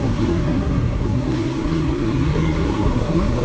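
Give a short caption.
Bajaj Pulsar RS200's single-cylinder engine on its stock exhaust, running steadily while riding, with wind noise over the microphone.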